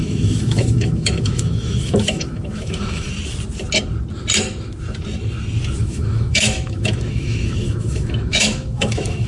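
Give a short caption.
Steel C-clamp being screwed down by hand to push a brake caliper piston back into its bore.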